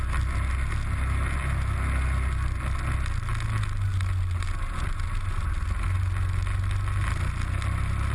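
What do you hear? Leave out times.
ATV engine running while riding a rough gravel forest track, its low rumble rising and falling with the throttle, under a steady rushing noise from the ride, picked up by a camera mounted on the rear of the quad.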